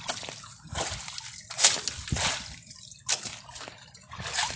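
Sea water lapping and splashing against the hull of a small outrigger boat in irregular short splashes, with dripping as a fishing handline is hauled in wet, hand over hand.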